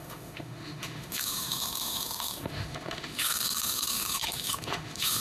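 Volcano popping candy crackling and popping in a mouth held right at the microphone, as the gas trapped in the sugar bursts free: a fizzy crackle of tiny pops that starts about a second in and comes in irregular spurts.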